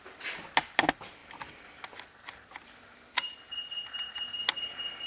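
A few sharp clicks and knocks in the first second or so, then, a little past halfway, a steady high whine that holds for about two seconds: the ProtoTrak TRM bed mill's axis drive running its ball screws to move the table under a short CNC program.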